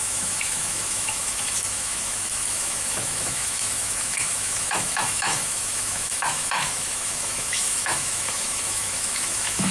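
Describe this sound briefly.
Onion patties frying in hot oil in a pan, a steady sizzle. Over it come scattered short taps and scrapes as spoonfuls of the onion mixture are scooped from a plastic bowl and laid into the pan.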